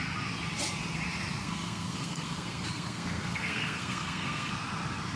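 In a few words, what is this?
soda bottle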